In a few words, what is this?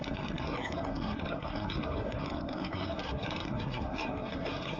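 bicycle ride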